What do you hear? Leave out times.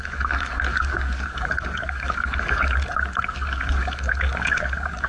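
Water splashing and lapping around a sit-on-top kayak as it is paddled with a double-bladed paddle, with many small irregular splashes over a steady low rumble.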